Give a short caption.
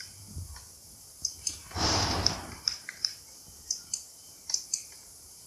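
Computer mouse and keyboard clicks.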